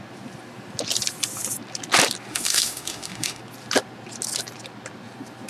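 Plastic bag around a folded jersey crinkling as it is handled, in several short bursts. A sharper knock comes about two seconds in and a click about four seconds in.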